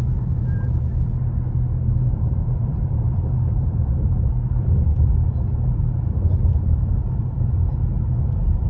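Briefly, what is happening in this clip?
Steady low rumble of a car driving at low speed, heard from inside the cabin: engine and tyre noise on the road.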